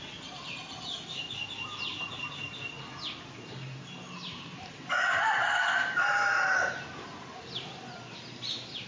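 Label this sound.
rooster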